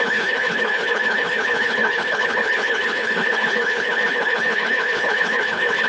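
Volvo BM 642 wheel loader running just after a cold start, having stood unstarted for four to five months. A loud, steady high-pitched squeal warbles up and down several times a second over the engine.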